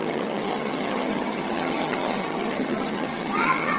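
Steady background hum of an open shopping plaza, with a child's high-pitched voice calling out briefly near the end.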